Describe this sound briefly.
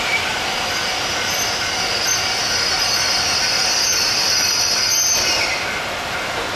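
Shinano Railway 115 series electric train rolling slowly around a curve.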